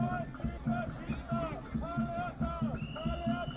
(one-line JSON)
{"title": "Hessenplatz, Linz, Österreich - antifaschistische Kundgebung gegen den burschenbundball", "date": "2015-01-10 19:30:00", "description": "antifaschistische kundgebung gegen den burschenbundball am hessenplatz", "latitude": "48.30", "longitude": "14.29", "altitude": "264", "timezone": "Europe/Vienna"}